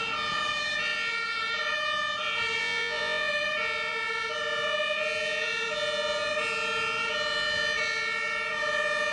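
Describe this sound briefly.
Two-tone sirens of a Mercedes-Benz Antos fire engine and a Mercedes-Benz Vito fire-brigade van on an emergency run, several horns alternating high and low notes and overlapping. Road and engine noise runs beneath.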